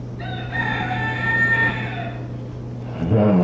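A rooster crowing once in the background, one call about two seconds long, over a steady low hum. Near the end a short, louder voice sound cuts in.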